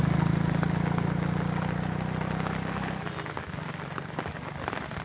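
A vehicle engine idling, fading and cutting out about three seconds in. After that, rain falls, with scattered drops striking close by.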